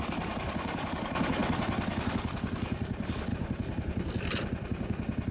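Small engine of a tracked snow vehicle running, a rapid, even chugging that gets a little louder about a second in.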